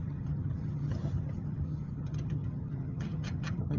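Steady low rumble, with light clicks and knocks from the PVC-pipe mount of a home-made electric thruster being handled, a cluster of them about three seconds in.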